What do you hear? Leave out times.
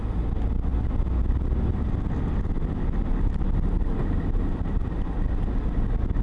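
Steady rumble of a moving car, engine and road noise.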